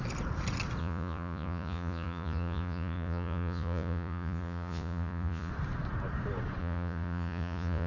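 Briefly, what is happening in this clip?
River water sloshing around wading legs over a steady low rumble.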